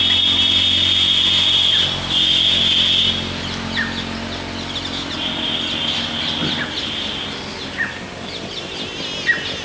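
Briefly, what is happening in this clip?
Bird calls.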